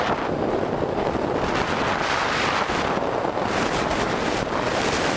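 Loud, steady wind rushing over the microphone of a camera on an electric bike moving fast along the road.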